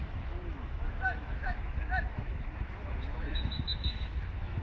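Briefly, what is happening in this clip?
Distant shouts of footballers calling during play, over a steady low rumble.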